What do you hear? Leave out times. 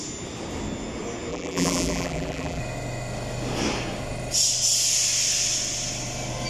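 Paris Métro MP14 rubber-tyred train at the platform: a few short hisses of air.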